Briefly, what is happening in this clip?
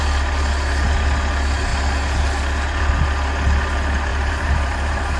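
Valtra 8550 tractor's diesel engine running steadily as it drives the forestry crane's hydraulics.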